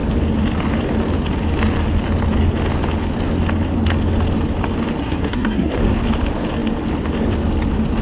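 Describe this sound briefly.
Riding noise on a trail: wind rushing over the microphone and tyre rumble, a steady rush with a constant low hum underneath.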